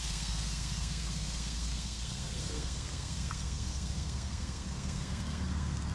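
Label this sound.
griddle sizzle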